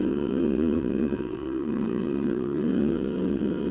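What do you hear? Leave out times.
KTM two-stroke dirt bike engine running under load on a dirt trail, its pitch rising and falling over and over as the throttle is worked.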